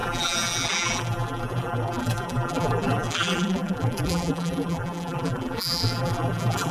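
Light clinks and knocks of small metal cans and counter items being picked up and set down while a barista tidies the counter, three sharper clinks standing out, over a steady low hum.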